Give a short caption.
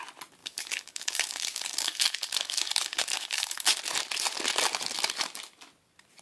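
A foil Yu-Gi-Oh booster pack wrapper crinkling and tearing as it is ripped open by hand.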